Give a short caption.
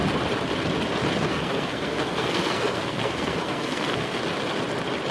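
Heavy rain falling on a vehicle's roof and windows, heard from inside the cab as a steady wash of noise.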